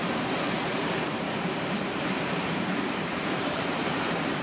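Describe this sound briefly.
Bulleid Battle of Britain class steam locomotive 34052 Lord Dowding and its train rolling slowly past, a steady rumble of wheels on rail with hiss.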